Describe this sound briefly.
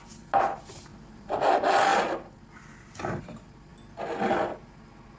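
Hard plastic parts of an electric citrus juicer and a drinking glass being handled.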